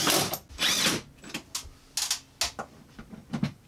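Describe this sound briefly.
Cordless drill-driver running in several short bursts, driving screws to fasten a plastic air-conditioner ceiling shroud in place, with sharp clicks of handling between the bursts.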